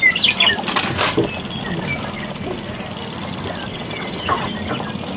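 Sharp-tailed grouse calling on a dancing ground: a quick flurry of short chirping calls with two sharp clicks about a second in, then fainter, scattered calls.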